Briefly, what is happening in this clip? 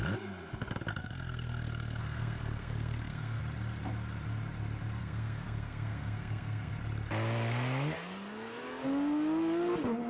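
2018 Porsche 911 GT3 (991.2) naturally aspirated 4.0-litre flat-six on its stock exhaust.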